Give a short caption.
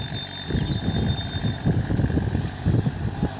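Deutz-Fahr Agrolux 50 tractor's diesel engine running steadily under load as it pulls a tillage implement through the field.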